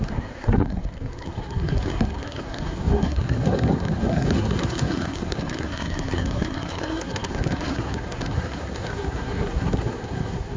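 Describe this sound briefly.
An electric skateboard riding on rough asphalt, its uncovered belt-drive motor assembly giving the rattle the rider is trying to document. The wheel and drive noise.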